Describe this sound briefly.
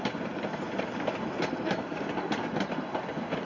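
A narrow-gauge train hauled by 1875 wood-burning steam locomotives passes close by, its passenger cars rolling past with a steady clickety-clack of wheels over rail joints.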